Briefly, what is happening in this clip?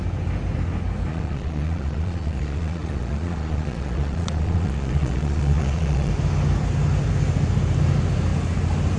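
Narrowboat's diesel engine running steadily under way.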